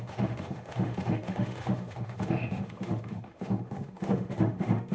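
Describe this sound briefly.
Wire whisk beating pancake batter in a bowl: a fast, rhythmic clatter of the whisk against the bowl.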